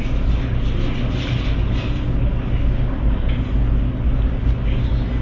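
Steady low rumble of restaurant room noise, with a few faint clinks of cutlery.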